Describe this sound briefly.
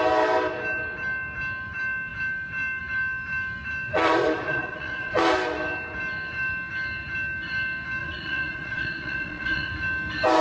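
Coaster commuter train's locomotive horn sounding repeatedly as it approaches a level crossing: short and longer blasts.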